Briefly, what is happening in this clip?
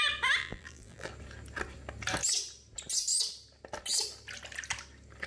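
Baby monkey crying in several short bouts of high-pitched wavering calls, amid the splashes and drips of water as it is washed in a basin.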